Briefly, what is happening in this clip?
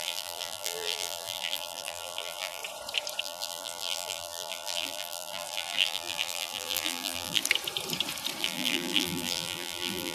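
Mughlai parathas deep-frying in a karahi of hot oil: a steady, dense crackling sizzle.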